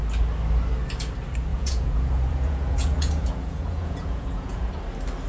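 Eating sounds close to the microphone: chewing and small wet mouth clicks scattered through, over a low steady rumble.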